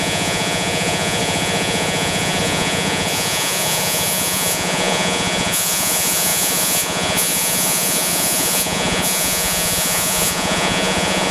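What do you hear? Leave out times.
Automatic spray-painting line for wood/MDF cabinet doors running: a steady machine hum with a low drone.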